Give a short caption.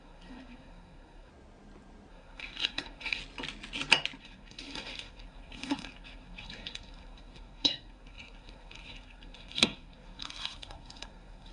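Knife and fork cutting salad on a plate, with several sharp clinks of metal on the plate, and close-up chewing and crunching of salad leaves.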